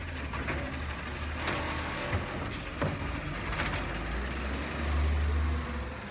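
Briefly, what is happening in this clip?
Autocar garbage truck with a New Way Sidewinder side-loader body: its engine runs with a steady low drone while the hydraulic arm whines up and down in pitch.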